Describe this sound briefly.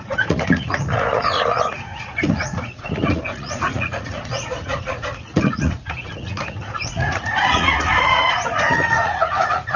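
Chickens clucking and pecking at feed in a dish, with short tapping knocks.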